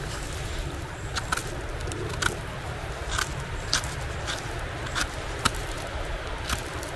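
Small knife blade scraping soil from the base of a freshly picked porcini stem: faint, irregular little scratches and clicks.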